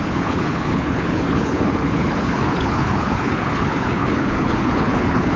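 Airbus A350-1000's twin Rolls-Royce Trent XWB-97 turbofans at climb power, heard from the ground as a steady, distant jet rumble and hiss.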